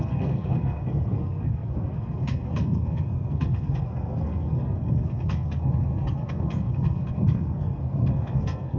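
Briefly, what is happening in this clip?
Inside a Hyundai Rotem HRCS2 electric multiple-unit train running at speed.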